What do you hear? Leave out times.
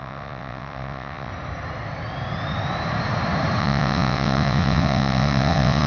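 Airbus A330 jet engines on the landing rollout.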